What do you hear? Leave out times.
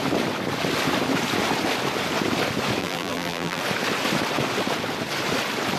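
Wind buffeting the microphone and water rushing along the hull of a Lancer 25 sailboat under sail: a steady rushing noise that swells and eases with the gusts.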